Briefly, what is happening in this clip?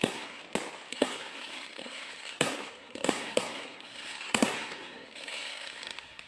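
Fireworks display.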